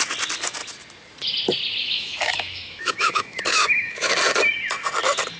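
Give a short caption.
Woodland birds chirping.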